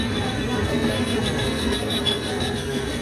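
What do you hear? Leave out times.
Egg-and-milk malpua batter deep-frying in a wide pan of hot oil: a steady sizzle.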